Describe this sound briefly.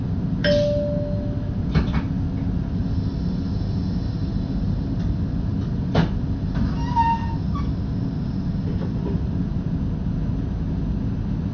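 NS DDZ double-deck electric intercity train running at speed, heard from the driver's cab.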